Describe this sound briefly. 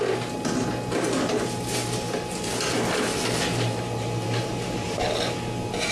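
Kitchen measuring sounds: a measuring cup scooped into a pot of flour and levelled off with a flat-edged knife.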